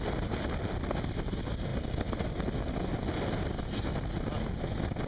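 Steady, heavy wind rumble on the microphone of a rider on a banana boat towed fast across the water.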